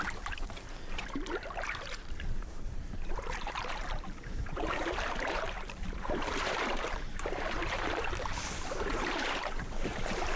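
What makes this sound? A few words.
wading footsteps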